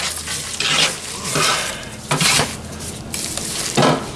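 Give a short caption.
Mason's steel trowel scraping, scooping and stirring wet mortar under and around a stone slab, in irregular strokes with a few sharp knocks.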